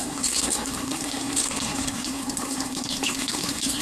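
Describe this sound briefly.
Water pouring in a steady stream from a nozzle-less garden hose onto a car's ceramic-coated door and windows and splashing off the paint, with scattered splatter.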